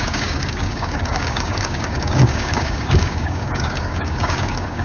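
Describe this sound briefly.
Thunderstorm wind and rain against a car, heard from inside the cabin: a steady rush with low buffeting rumble from the gusts, and a few sharp knocks scattered through it.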